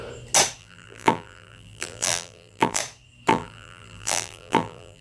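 Electromagnetic clutch on a 2003 Lincoln Town Car AC compressor clicking in and out as a live wire is tapped to its coil terminal. There are about nine sharp clicks at uneven spacing. The clicking is the clutch plate snapping against the pulley, a sign the clutch works again now that rust and corrosion have been cleaned out.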